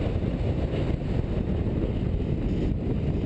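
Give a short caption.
Steady rush of wind and road noise on a vehicle-mounted action camera at road speed, heavy in the low end with no clear engine note.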